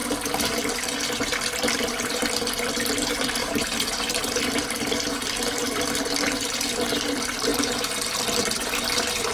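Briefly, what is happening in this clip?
Small tabletop fountain running.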